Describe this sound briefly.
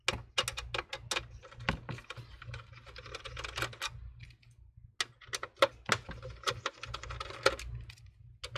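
Irregular sharp clicks, taps and rubbing from hands and a screwdriver working on a computer's metal chassis and circuit board as the motherboard's screws and cable connectors are undone, with a few short pauses.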